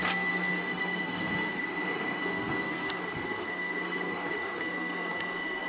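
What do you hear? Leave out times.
GWR Class 387 electric multiple unit running at the platform.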